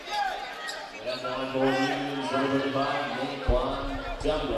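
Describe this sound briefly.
Indistinct voices of players and spectators chattering over one another in an echoing gymnasium.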